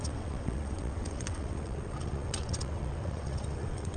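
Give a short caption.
Light metallic clinks and ticks from rope-access hardware (descender and carabiners) over a steady low rumble.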